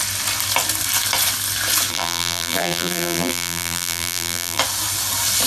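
Wooden spatula stirring and scraping grated carrot and chopped green beans frying in a little oil in a metal kadai: a steady light sizzle with scattered sharp clicks of the spatula against the pan.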